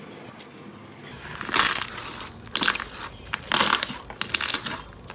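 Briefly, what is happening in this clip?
Hands squeezing dark, glossy clear slime in a plastic tub make sparse wet pops and clicks that grow more frequent.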